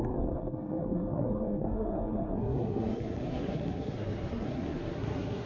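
Rushing whitewater of a steep creek's rapids, a loud, steady noise that turns brighter and hissier about two and a half seconds in.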